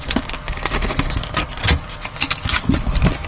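A cardboard box being turned over and opened by hand: an irregular string of short knocks, scrapes and rustles of cardboard.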